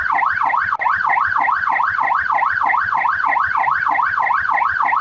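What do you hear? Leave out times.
Australian police car siren in its rapid yelp mode.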